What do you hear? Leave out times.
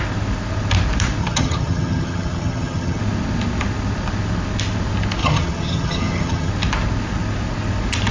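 Typing on a computer keyboard: keystrokes come singly and in short irregular runs, over a steady low hum.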